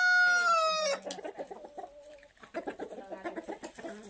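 A rooster crowing: the long held last note of the crow dips in pitch and ends about a second in. Softer, uneven clucking follows.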